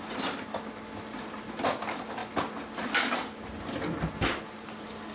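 Rummaging in a wooden drawer: about six sharp clinks and knocks of cutlery and other items being moved around.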